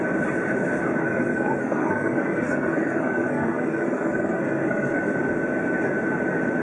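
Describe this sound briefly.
Boeing 737's CFM56 jet engines at taxi power, heard inside the cabin over the wing: a steady rumble with a constant high whine.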